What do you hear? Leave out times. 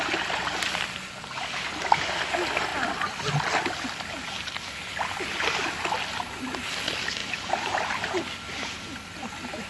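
Shallow muddy water sloshing and splashing faintly and irregularly as people wade through it and drag a fishing net.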